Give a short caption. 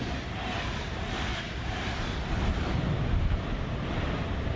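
ÖBB Nightjet night train running through the station at speed, the noise building as it arrives.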